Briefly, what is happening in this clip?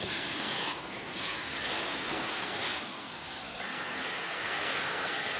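QCC 4900 Series iron-powder oxy-fuel cutting torch hissing steadily as it cuts through steel and cast iron.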